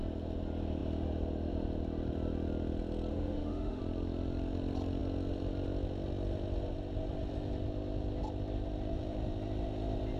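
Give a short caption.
Small motorcycle engine pulling away.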